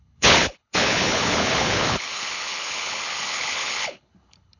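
Pneumatic air ratchet running in bursts with a loud air hiss, turning a drill bit through a guide to bore out a stripped spark plug hole in a Ford 5.4 Triton cylinder head for a thread-repair insert. A short burst comes about half a second in, then a run of about three seconds, and another run starts near the end.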